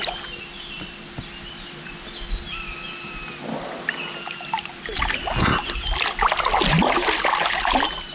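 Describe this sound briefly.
Water splashing and sloshing right beside a float tube as a released wels catfish swims off past the angler's fins.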